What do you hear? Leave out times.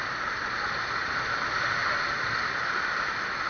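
Steady rushing of river rapids around a drifting inflatable raft, an even wash of moving water with no strokes or splashes standing out.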